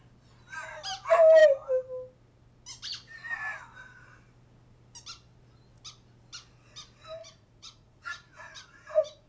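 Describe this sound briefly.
Bully-breed dog howling in short, squeaky yowls that each slide down in pitch, repeated in bursts with brief pauses between them.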